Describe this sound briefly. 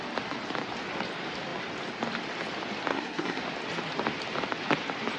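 Rain falling steadily, with many individual drops striking close by.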